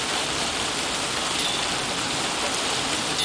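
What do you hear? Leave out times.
Steady rain in a thunderstorm.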